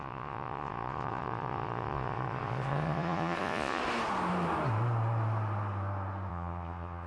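Tuned Skoda Octavia RS estate with a turbocharged 2.0-litre four-cylinder driving past on throttle. The engine note climbs as the car approaches and peaks with a rush of tyre and wind noise about three and a half seconds in. It then drops sharply in pitch as the car passes and pulls away.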